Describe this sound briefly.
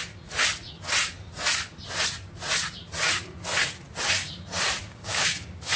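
Stiff-bristled hand brush scrubbing a wet, muddy artificial-grass rug.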